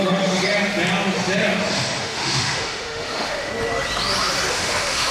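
Electric 1/10-scale 2WD RC buggies racing on an indoor dirt track: the high whine of their motors rises and falls as they accelerate and brake, over a noisy hiss of tyres and the hall.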